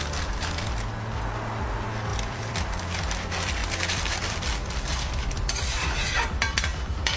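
A metal spatula scraping and clicking on a flat-top griddle and a paper wrapper rustling as a toast sandwich is lifted and wrapped, over a steady low hum.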